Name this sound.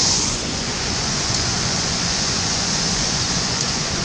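spillway water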